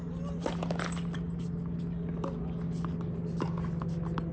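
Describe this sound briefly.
Tennis ball struck hard with a racket.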